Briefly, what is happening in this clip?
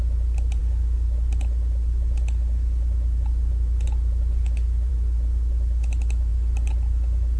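Computer mouse clicking irregularly, often in quick pairs, as objects are picked on screen, over a loud steady low electrical hum.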